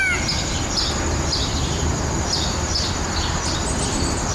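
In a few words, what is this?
turkey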